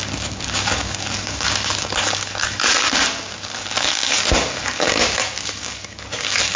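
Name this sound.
bubble wrap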